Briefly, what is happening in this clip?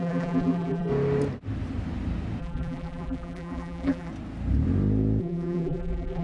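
2000 Mazda Miata's 1.8-litre four-cylinder through an Enthuza XR axle-back with a Magnaflow straight-through muffler and a straight pipe in place of the resonator, heard from inside the open cockpit. Early on it backfires on overrun.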